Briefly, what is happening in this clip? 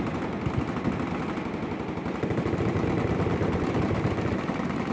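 Many machine guns firing at once in continuous automatic bursts, a dense rattle of overlapping gunfire.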